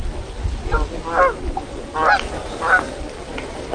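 A flock of Canada geese honking in flight: a string of short honks at uneven intervals, roughly one or two a second, over a low rumble.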